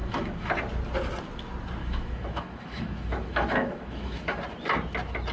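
Tail-light wiring harness rustling and scraping as it is fed down through the pickup's tail-light opening, with scattered clicks and a sharp knock about four and a half seconds in.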